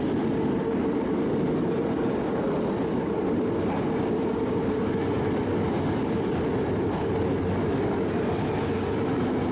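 Toei 5300 series subway train running into an underground station: a loud, steady rumble and rattle of wheels on the rails. A whining tone comes in near the end.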